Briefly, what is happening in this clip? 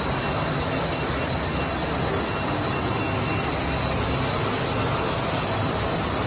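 Biochar pyrolysis line running: steady machine noise with a constant high-pitched whine.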